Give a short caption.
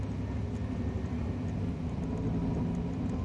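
Cummins ISL9 diesel engine of a 2011 NABI 416.15 (40-SFW) transit bus with a ZF Ecolife six-speed automatic, heard from on board, running steadily with a loud low drone.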